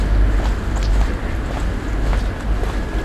Ascolto il tuo cuore, città. I listen to your heart, city. Chapter LXXXV - Night walk round 11 p.m. but Bibe Ron is closed in the days of COVID19 Soundwalk
"Night walk round 11 p.m. but Bibe Ron is closed in the days of COVID19" Soundwalk"
Chapter CLXXIII of Ascolto il tuo cuore, città. I listen to your heart, city
Wednesday, May 19th, 2021. The first night of new disposition for curfew at 11 p.m. in the movida district of San Salvario, Turin. Walk is the same as about one year ago (go to n.85-Night walk et Bibe Ron) but this night Bibe Ron is closed. About one year and two months after emergency disposition due to the epidemic of COVID19.
Start at 10:25 p.m. end at 11:02 p.m. duration of recording 37’09”
As binaural recording is suggested headphones listening.
The entire path is associated with a synchronized GPS track recorded in the (kmz, kml, gpx) files downloadable here:
similar to 85-Night walk et Bibe Ron